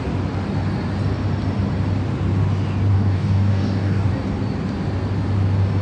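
Steady low hum and even background noise of an almost empty shopping-mall corridor, with a few faint ticks.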